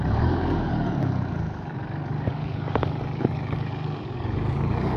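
Captain 28 HP four-wheel-drive compact tractor's diesel engine running steadily as it pulls a plough through the soil, with a few sharp clicks midway.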